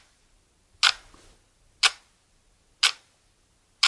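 A clock ticking steadily, one short, sharp tick a second, with silence between the ticks.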